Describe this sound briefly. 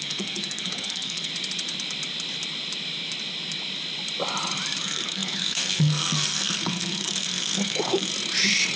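Spinning reel ticking under load while a large flathead catfish is fought on a hard-bent rod. A steady high-pitched drone runs underneath, with a few soft knocks and scuffs against the boat.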